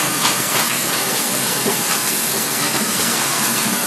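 Steady, even hiss of background noise with no distinct events: room tone and microphone noise.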